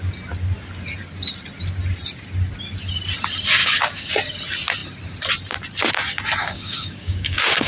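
Small curved knife scraping and paring the horn of a sheep's hoof: faint scrapes and crunching cuts with scattered sharp clicks, busier in the second half. The knife is not cutting well.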